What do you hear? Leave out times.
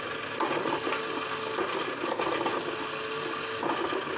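Battery-powered motor of a Pop n Play motorised peek-a-boo cat toy running.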